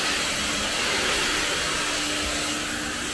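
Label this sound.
motor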